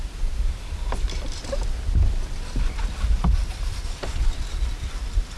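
A few scattered knocks and clicks on a bass boat's carpeted front deck as the angler shifts his feet and handles his rod and reel, over a steady low rumble.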